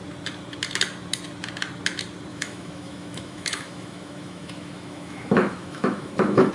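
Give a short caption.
Small bolts being tightened into a metal robot-car chassis with a screwdriver: faint, scattered clicks and ticks of the screwdriver and metal parts over a faint steady low hum.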